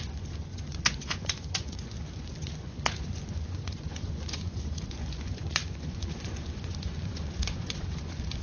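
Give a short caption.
Sparse, irregular crackles and clicks over a steady low hum.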